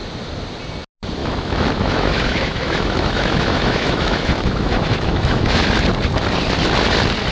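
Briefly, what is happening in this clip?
Wind buffeting the microphone of a handlebar-mounted camera while cycling into a headwind.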